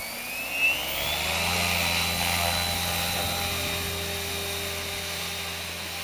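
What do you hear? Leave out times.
MSH Prôtos 500 electric RC helicopter spooling up.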